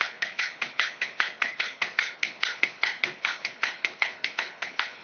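Hand-held Jaccard blade meat tenderizer pressed rapidly and repeatedly into a raw steak. It makes an even, sharp click about five times a second as the spring-loaded blades plunge into the meat and retract.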